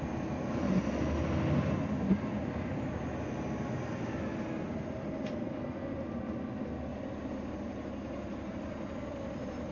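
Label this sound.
bus engine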